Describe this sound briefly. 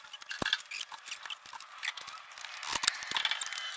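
Scattered light metallic clicks and clinks.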